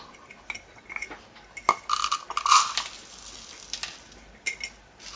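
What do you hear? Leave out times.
Dry porridge oats poured into a plastic measuring cup and tipped into a plastic mixing bowl: a rustling pour with light clicks and knocks of the plastic cup against jar and bowl.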